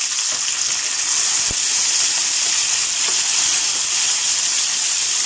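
Capers and sliced garlic sizzling steadily in hot olive oil in a frying pan, stirred with a wooden spoon.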